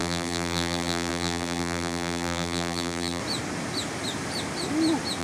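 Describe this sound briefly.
Ocean surf breaking and washing ashore in a steady, even rush.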